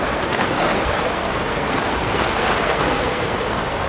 頭城鎮大坑里, Yilan County - Standing on the rocks
Standing on the rocks, Sound of the waves, In the beach, Hot weather
Zoom H6 MS+ Rode NT4
26 July 2014, ~18:00